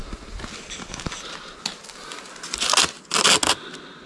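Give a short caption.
A small sheet of lined notepad paper being picked up and handled: scattered light rustles and scuffs.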